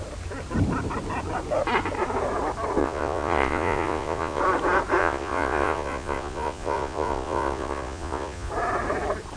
a group of cormorants in the trees of the headland and two bathing swans
the city, the country & me: january 1, 2015